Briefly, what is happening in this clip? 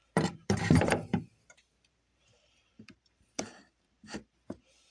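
Hammer tapping on steel nails at a wooden board, in quick runs of blows with pauses between.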